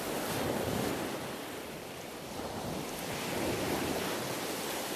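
Ocean waves washing in: a steady rushing surf that swells twice.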